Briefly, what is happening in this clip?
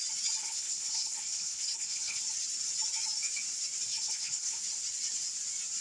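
Steady high-pitched hiss, with a few faint, brief tones scattered through it.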